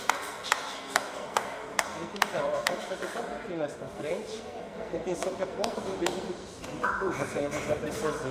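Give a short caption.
Body-percussion finger clicks.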